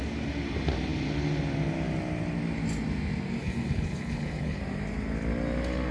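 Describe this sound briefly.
A distant racing engine on the track.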